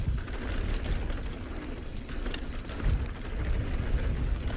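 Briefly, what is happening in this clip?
Mountain bike riding down a dirt flow trail: wind rushing over the action camera's microphone, tyre noise and frequent rattles and knocks from the bike over bumps.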